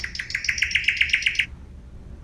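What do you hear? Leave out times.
A small songbird singing: a few short whistled chirps.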